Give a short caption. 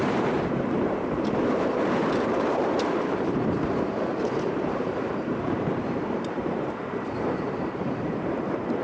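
Airbus A320 jet engines.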